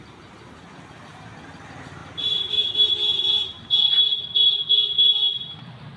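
A motorcycle's electric horn sounds one long blast about one and a half seconds in, then a quick run of four or five short toots.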